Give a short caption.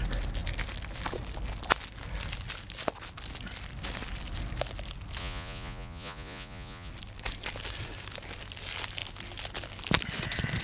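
Clear plastic packaging crinkling and crackling as it is handled and opened by hand, a dense run of small sharp crackles throughout.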